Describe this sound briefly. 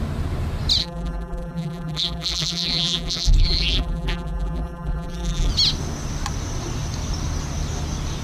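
Common waxbill (Estrilda astrild) giving short high chirps.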